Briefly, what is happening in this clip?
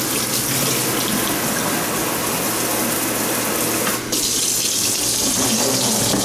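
Water from a pull-out kitchen faucet sprayer hitting the basin of a kitchen sink.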